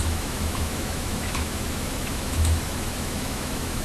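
Computer mouse clicking three times, about a second apart, as edges are picked on screen.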